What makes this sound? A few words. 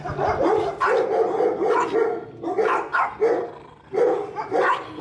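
dog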